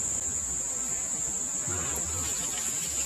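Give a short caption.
Steady high-pitched insect chorus.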